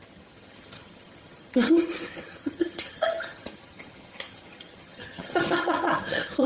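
Paper wrapping on a mailed package crinkling and tearing in short rustles and clicks as it is picked open, with brief bursts of a person's voice, the first about two seconds in and more near the end.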